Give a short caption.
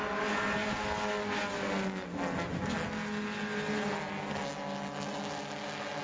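A pack of race cars running together on a circuit, several engines at once.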